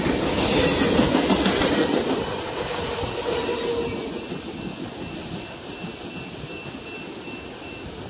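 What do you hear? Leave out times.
Freight cars of a manifest freight train rolling past close by, wheels clacking on the rails in a steady rhythm.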